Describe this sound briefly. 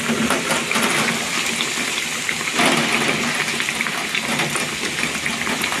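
Sopaipillas deep-frying in hot oil, a steady sizzle and crackle.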